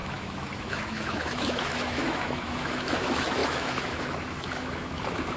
Soundscapes > Nature
AMBIENCE-EXTERIOR-BEACH-WAVES-ROCKS-4824
Beach ambience recorded in Saint-Raphaël, France Smallwaves crashing on the beach's rocks, boulders. Recorded with a tascam DR40.
field-recording, Mediterranean, nature, seaside, shore